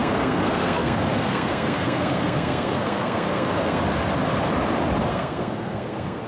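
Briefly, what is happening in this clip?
Ocean surf washing in slow swells.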